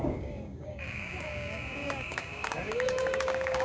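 Scoreboard buzzer sounding one steady high tone that starts abruptly about a second in and lasts about two and a half seconds, over players' voices. A long held shout rises in near the end.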